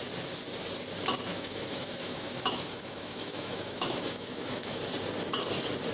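Chopped shallots, garlic and chilies sizzling in hot oil in a wok while a metal spatula stir-fries them, scraping and knocking against the wok about every second and a half. Underneath runs the steady noise of a blower.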